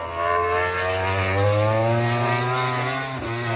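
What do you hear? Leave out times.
MotoGP race motorcycle accelerating out of a corner.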